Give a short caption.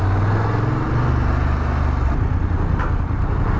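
Motorcycle riding along a road, heard from the rider: a steady engine drone whose pitch rises and falls with speed, under constant wind and road noise.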